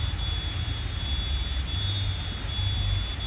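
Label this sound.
rooster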